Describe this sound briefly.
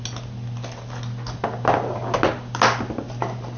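Hands handling a clear plastic adapter case and its cardboard box on a wooden table: light clicks and rustles.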